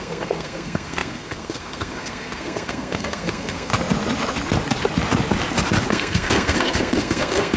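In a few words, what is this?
horse hooves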